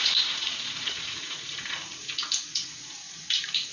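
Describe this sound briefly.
Hot cooking oil sizzling in a wok as rempeyek batter is spooned in.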